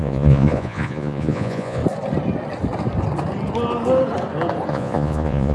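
Outdoor background with people's voices talking indistinctly, over a steady rumble and scattered short knocks.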